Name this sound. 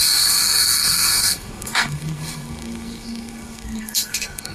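torch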